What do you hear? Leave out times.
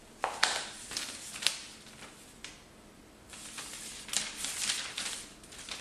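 Hands rustling and crinkling packaging: paper manuals, a plastic parts bag and a cardboard box, in irregular bursts. Later the bursts give way to sparse small clicks and light clinks.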